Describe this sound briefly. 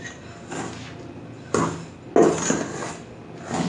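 Kitchen utensils and dishes clinking and knocking: several separate knocks.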